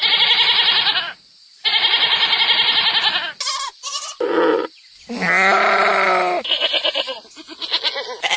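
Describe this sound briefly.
Goats bleating over and over.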